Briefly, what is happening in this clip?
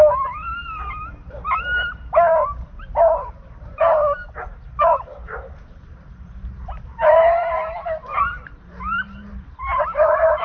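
Beagles baying on a rabbit's trail: a string of short, high, bending yelps and bays in clusters with brief pauses, some cries overlapping.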